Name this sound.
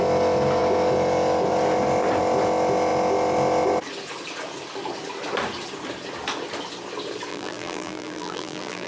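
water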